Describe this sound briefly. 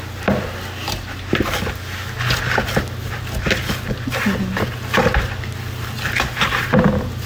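Bread dough being kneaded by hand in a plastic bowl: irregular soft slaps and knocks as the dough is lifted, folded and pressed against the bowl.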